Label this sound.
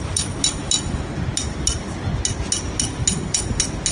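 water splashing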